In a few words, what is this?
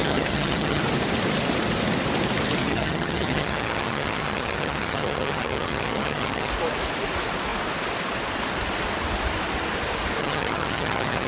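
floodwater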